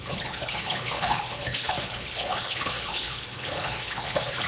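Kitchen tap running at the sink while a tomato and a lime are rinsed under the water.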